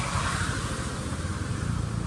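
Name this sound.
engine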